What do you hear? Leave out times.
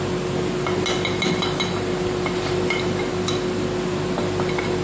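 Metal utensils, a wire whisk and a spoon, clinking against a stainless steel pot and a mixing bowl as flour is spooned in and whisked into melted chocolate batter.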